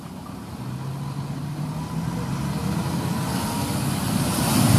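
Toyota Land Cruiser engine pulling under load as the SUV churns through deep mud, running steadily at first, then revving harder and getting louder near the end.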